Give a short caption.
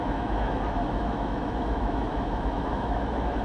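Steady low rumble and hiss inside a stationary vehicle's cabin, with the engine idling.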